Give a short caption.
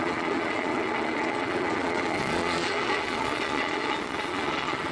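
Harbor Freight Predator 212 single-cylinder engine, its governor removed, running loud and being revved by hand through its throttle cable.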